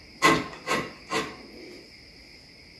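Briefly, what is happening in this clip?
Hand scraper strokes on the cast iron compound slide of a Grizzly lathe, scraping down high spots so the slide sits flat.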